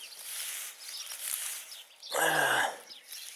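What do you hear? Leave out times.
Dry straw mulch rustling and crackling as a hand pushes it aside by hand.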